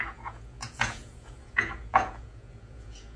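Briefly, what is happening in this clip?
Spatula stirring thick coconut milk and curry paste in a saucepan.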